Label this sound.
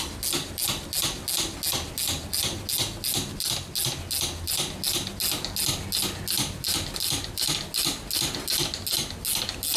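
ratchet wrench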